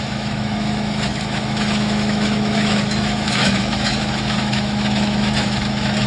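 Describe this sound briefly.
Billy Goat DL1801 truck-loader leaf vacuum running steadily at working speed, its engine humming while the hose sucks up leaves and hedge clippings, with frequent clicks and crackles of debris passing through the hose.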